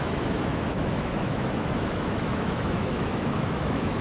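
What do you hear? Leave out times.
Fast mountain stream rushing over rocks in white-water rapids close by: a loud, steady rush of water that does not let up.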